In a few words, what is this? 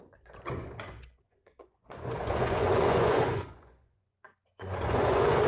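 sewing machine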